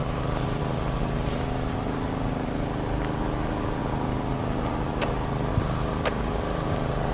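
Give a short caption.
A steady engine hum with several tones held together.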